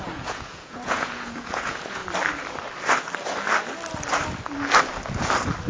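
Footsteps crunching on a gravel path at a steady walking pace, a little under two steps a second.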